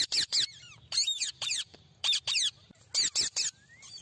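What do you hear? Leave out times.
Rose-ringed parakeets calling: quick runs of shrill, squeaky calls, each note falling in pitch, coming in bursts with short breaks between them.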